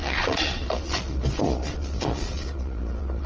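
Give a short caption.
A large paperback colouring book being handled, closed and turned over: a few soft rustles and taps of its pages and cover.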